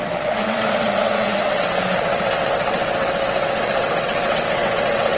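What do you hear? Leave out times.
Crawler bulldozer's diesel engine running steadily under load as the blade pushes earth.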